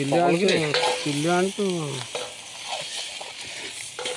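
Meat frying in masala in a metal pan while a ladle stirs and scrapes it, with a steady sizzle. In the first two seconds several wavering, sliding pitched sounds stand out over the frying.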